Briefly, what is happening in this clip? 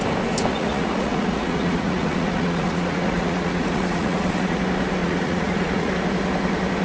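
Toyota Land Cruiser 60 Series driving on a dirt track, heard from inside the cabin.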